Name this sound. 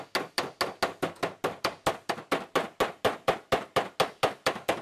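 hammer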